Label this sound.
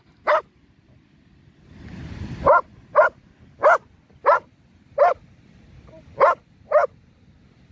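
dog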